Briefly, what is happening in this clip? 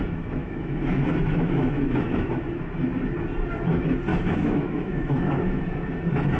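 Kintetsu 21000-series Urban Liner electric train running, heard from inside the driver's cab.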